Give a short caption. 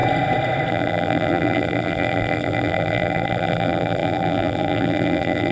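Sightseeing boat's engine and propeller noise heard underwater: a steady mechanical drone.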